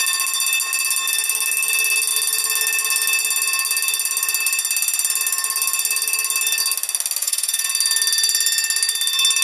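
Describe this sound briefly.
Spring-wound brass gong of a MasterGuard MG-50 heat-activated fire alarm ringing continuously under rapid hammer strikes, set off by removing its heat-detecting disc as in a fire.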